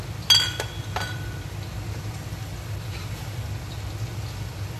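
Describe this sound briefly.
Steady low rumbling hum throughout.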